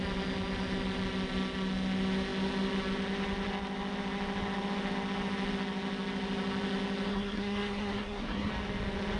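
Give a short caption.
Quadcopter's electric motors and propellers buzzing steadily, heard close up from the camera it carries, over a rough low rumble.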